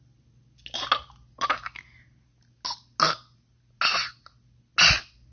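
A person making play-acted coughing and throat-clearing sounds, about six short coughs starting about half a second in, as if bringing something up.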